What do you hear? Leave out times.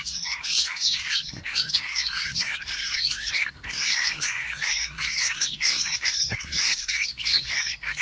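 Dense, loud chorus of many small birds chirping and twittering in rapid, overlapping high calls: a bird-lure (suara pikat) recording played to draw birds in.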